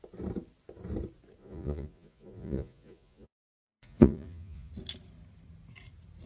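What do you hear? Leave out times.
Knife blades carving bars of soap. Dry, crumbly soap crackles and breaks apart under the blade, and firmer soap is sliced and shaved, with scattered sharp cracks as pieces snap off.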